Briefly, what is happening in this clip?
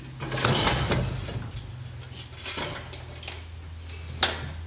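Hand tools clicking and knocking against a semi truck's drive axle, in scattered sharp metal taps.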